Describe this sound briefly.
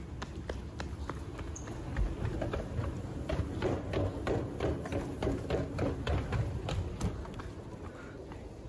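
Rumble inside an MRT train pulling into a station.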